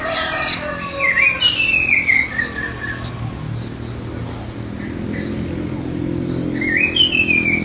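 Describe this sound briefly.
Orange-headed thrush singing.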